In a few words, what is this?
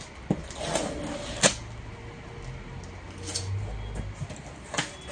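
packing tape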